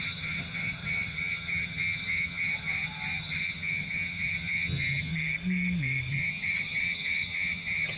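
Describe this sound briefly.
Night chorus of insects and frogs by a river.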